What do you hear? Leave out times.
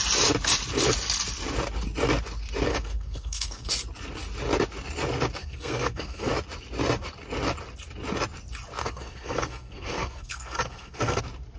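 Close-up crunching and chewing of Sonic-style nugget ice, rapid repeated crunches, with a plastic spoon scraping and scooping the ice inside a plastic bag.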